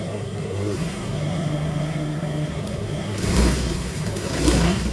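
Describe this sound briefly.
Industrial sewing machine running: a steady motor hum.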